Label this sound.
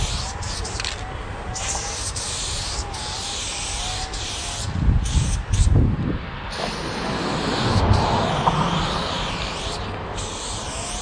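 spray paint can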